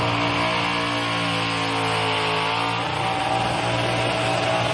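Burnout car's engine held at high revs while the rear tyres spin and smoke, over a steady hiss of tyre noise. The engine note holds steady, then rises in pitch about three seconds in.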